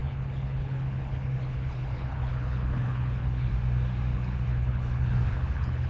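A motor running steadily, a continuous low hum with rumble beneath it.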